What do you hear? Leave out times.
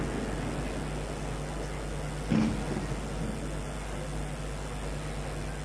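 Four loud blasts echoing across an open city square.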